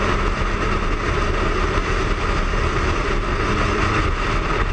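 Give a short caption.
Wind rushing over the camera microphone on a Triumph Speed Triple at cruising speed.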